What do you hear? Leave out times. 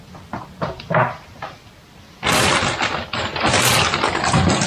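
Irregular knocks, clacks and rustling from hands handling parts and tools at a workbench, including small screws being set down on it.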